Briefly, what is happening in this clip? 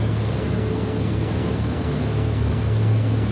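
Waterbus passenger ferry's engines running steadily under way.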